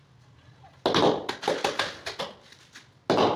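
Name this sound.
angle grinder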